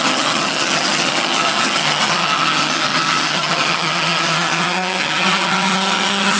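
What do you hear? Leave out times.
Several Yamaha two-stroke cadet kart engines racing together, their overlapping whines rising and falling as the karts brake into and accelerate out of the corners.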